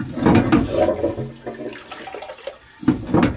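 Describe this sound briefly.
Old cast-iron bell-type cistern flushing.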